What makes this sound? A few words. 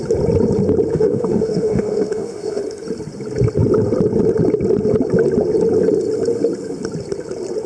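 scuba bubbles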